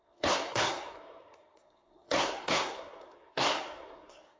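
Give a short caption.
Seven 9mm pistol shots fired at an uneven rapid pace, some in quick pairs, each with a short echoing tail.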